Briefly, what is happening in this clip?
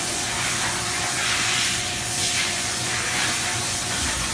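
Polyurethane foam-moulding line running: a steady machinery hum with long stretches of loud hissing that start and stop.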